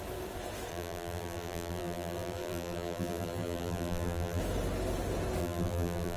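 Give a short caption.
A vehicle engine idling.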